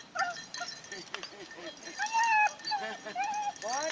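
German shepherd whining and yipping excitedly in a string of short high calls, with one longer whine about two seconds in. The dog is greeting people it is fond of.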